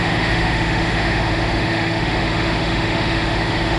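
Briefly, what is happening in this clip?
Hot-water high-pressure washer (about 250 bar) running steadily: the even hum of its motor and pump under the hiss of the water jet blasting a brick wall.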